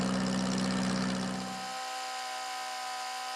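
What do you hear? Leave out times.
Case CK530 tractor engine running at a steady idle.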